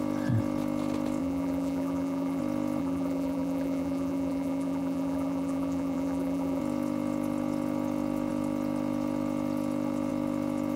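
Aquarium sponge filter bubbling, air bubbles trickling and splashing at the water surface over a steady hum of its air supply. A brief low thump about half a second in.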